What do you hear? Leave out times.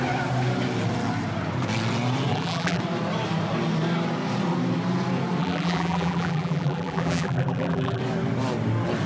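A pack of banger racing cars running round the track together, several engines revving at once with tyres skidding.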